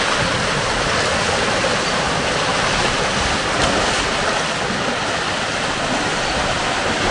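Steady rush of sea surf washing against the rocky foot of a cliff, mixed with wind on the microphone.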